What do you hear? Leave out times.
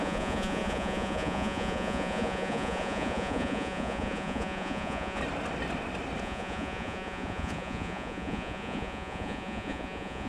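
A Class 37 diesel locomotive's English Electric V12 engine running as the locomotive passes.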